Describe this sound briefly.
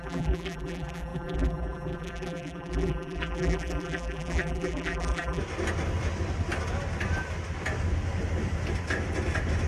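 Open-air tourist tram running along sandy resort paths: a steady low engine rumble with frequent rattles and knocks from the open carriages.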